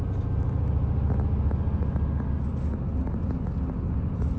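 Engine and road rumble heard from inside a moving bus, loud and steady, with the engine note rising a little after about three seconds.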